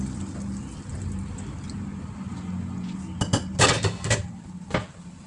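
Coconut milk pouring from a ceramic bowl into a frying pan of crab and vegetables, over a low steady hum. About three and a half seconds in comes a quick cluster of dish clinks and knocks, with one more knock about a second later.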